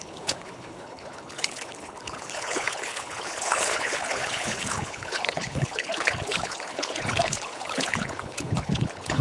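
Small waves on a choppy lake lapping and splashing against the shore at the water's edge. Irregular slaps come more often in the second half.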